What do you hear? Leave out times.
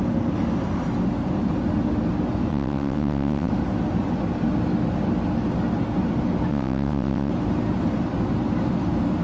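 JCB 3DX backhoe loader's diesel engine running steadily, with a constant low hum and no revving.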